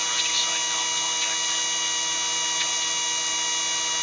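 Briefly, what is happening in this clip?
Steady electrical hum made of many flat tones over faint hiss.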